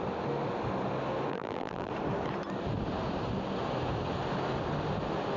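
Steady wash of Baltic Sea surf breaking on a sandy beach, mixed with wind blowing over the microphone.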